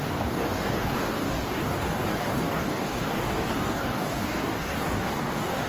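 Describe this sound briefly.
Lidder river gushing over boulders in shallow rapids: a steady, unbroken rush of white water.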